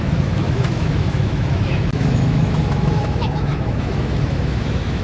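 Steady low outdoor rumble, with a few faint, short, high chirps about one and a half and three and a half seconds in.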